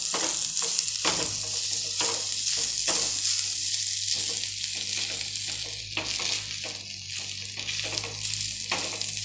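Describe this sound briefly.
Cooked rice and vegetables sizzling in oil in a nonstick pan while a silicone spatula stirs and tosses them.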